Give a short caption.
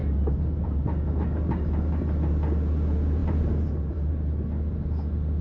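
Volvo EC220DL excavator's diesel engine running steadily, heard from inside the cab, with scattered clanks and scrapes as the stick rake drags through soil and roots.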